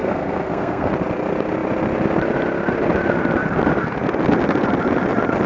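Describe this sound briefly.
Go-kart engine running hard, heard onboard, its pitch rising and falling again and again as the kart accelerates and slows through the corners, with a few sharp knocks.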